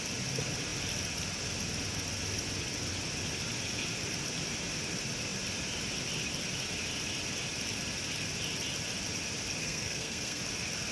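Steady high-pitched insect chorus that keeps on without a break, its buzz sitting at two or three high pitches.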